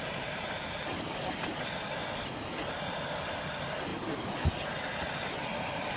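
Handheld gas torch burning steadily with a rushing hiss, heating a copper pipe joint to solder on a new ball valve. One short knock about two-thirds of the way through.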